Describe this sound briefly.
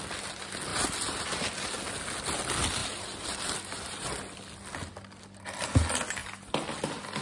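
Thin plastic carrier bag rustling and crinkling as it is untied and opened and takeaway containers are lifted out.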